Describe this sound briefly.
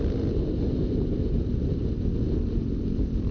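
Single-cylinder four-stroke motorcycle engine heard on board at speed, its revs rising and falling again and again through a run of bends.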